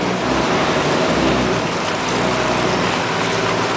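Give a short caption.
A motor vehicle engine running, its low tone shifting in pitch, over a steady wash of noise from the flooded street's water.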